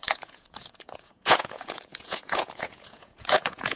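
Foil wrapper of a Panini Chronicles Baseball card pack being torn open and crinkled by hand, in irregular sharp crackles. The loudest bursts come about one and a half seconds in and again near the end.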